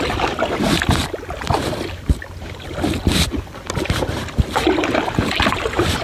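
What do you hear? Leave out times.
Kayak paddling on calm water: the paddle blades dip and splash, with irregular drips and small knocks.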